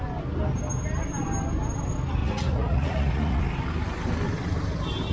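A truck engine running with a steady low rumble, under the voices of people talking.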